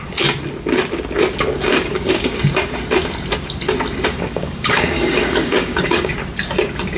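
Close-miked eating sounds: a quick, irregular run of crunches and clicks, with a louder cluster about four and a half seconds in.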